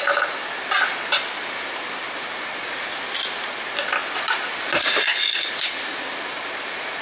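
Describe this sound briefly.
Kitchen knife cutting a garlic clove on a wooden cutting board.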